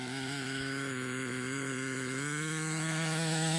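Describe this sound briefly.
HPI RC truggy's 4.6 cc two-stroke nitro engine, revved in repeated short bursts with the pitch rising and falling, growing louder as the truggy comes closer.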